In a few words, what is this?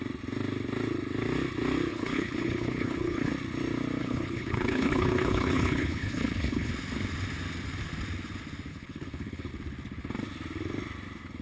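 motorcycle engine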